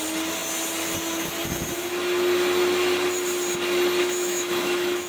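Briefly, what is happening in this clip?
Bench-mounted angle grinder spinning up.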